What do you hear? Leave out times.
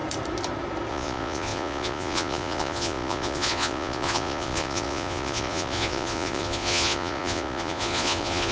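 Clear cellophane packaging crinkling and rustling as paper craft pieces are slid and handled in it, with many small irregular clicks and crackles.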